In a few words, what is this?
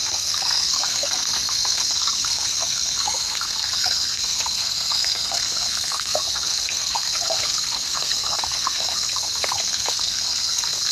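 water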